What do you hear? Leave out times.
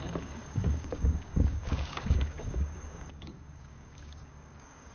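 Knocks and thumps on a fishing kayak as a netted bass is brought aboard and the angler handles the net and gear.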